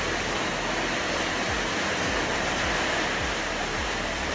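Heavy tropical rain pouring down, heard as a steady dense rushing hiss.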